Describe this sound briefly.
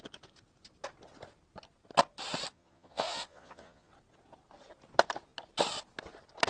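Handling noises from taking apart a Roomba 670 robot vacuum: a scattered series of short scrapes, clicks and rustles as its plastic chassis and parts are moved about and tools are picked up and set down.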